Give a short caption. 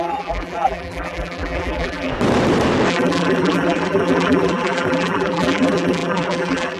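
Moschetteria fireworks barrage: a dense, rapid-fire string of bangs and crackles.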